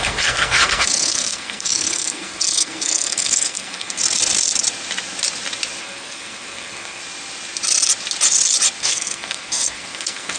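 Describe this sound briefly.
Metal scribe scratching along sheet steel coated in blue layout dye, marking out a wheel-arch outline in many short strokes, with rubbing and light ticks of the template and sheet being handled.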